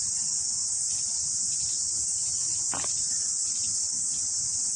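Steady, high-pitched chirring of insects in the garden, an unbroken summer insect chorus, with one light tap about three seconds in.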